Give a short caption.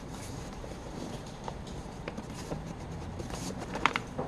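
Hands turning over and handling a 3D-printed plastic case.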